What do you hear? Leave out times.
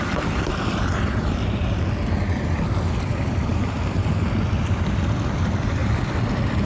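Close handling noise.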